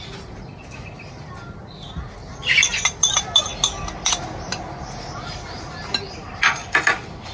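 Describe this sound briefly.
Metal serving utensils clinking against the rim and sides of a serving bowl while a leafy salad is tossed.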